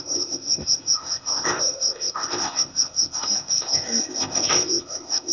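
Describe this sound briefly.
A cricket chirping steadily in the background, a fast, even train of high-pitched pulses. A few faint handling sounds of cloth on the cutting table come and go.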